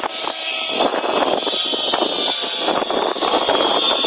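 Radio-controlled model airplane's motor and propeller giving a high, steady whine that wavers slightly in pitch as the plane climbs away after a hand launch.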